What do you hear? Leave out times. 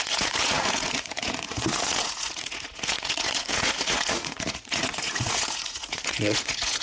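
Silver foil wrappers of trading-card packs crinkling as hands open the packs and handle the cards, in a run of irregular crackly rustles.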